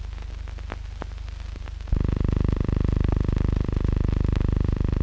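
Steady electrical hum with scattered faint clicks and crackle, the noise of a blank newsreel soundtrack. About one and a half seconds in it jumps to a louder, pulsing buzz.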